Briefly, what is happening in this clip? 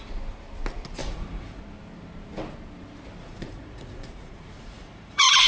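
Male superb parrot (Barraband parakeet) vocalising to himself.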